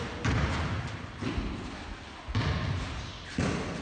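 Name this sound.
basketball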